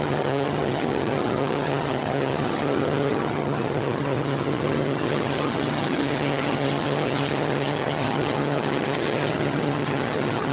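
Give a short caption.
Engines of several dirt-track modified race cars running hard under racing, a continuous loud blend that wavers in pitch as the cars circle the track.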